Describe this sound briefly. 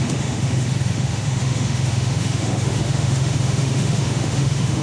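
Motorcycle engine running steadily while riding.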